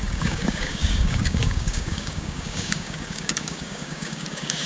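Wind buffeting the microphone in a low rumble that dies down about three seconds in, with a few faint small ticks over it.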